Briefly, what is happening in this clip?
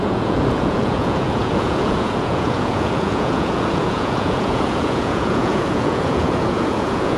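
River rapids rushing over rocks: a steady, loud whitewater rush.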